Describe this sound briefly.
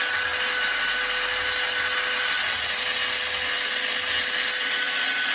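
Bosch electric angle grinder, without a disc, switched on and running free at full speed with a steady high whine.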